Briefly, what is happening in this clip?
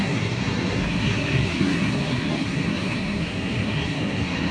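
Ocean waves crashing and washing ashore: several sampled wave crashes overlap into a continuous rush, each panned to its own place in the stereo field.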